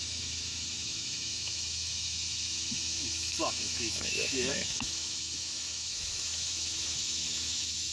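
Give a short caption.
A steady high insect chorus.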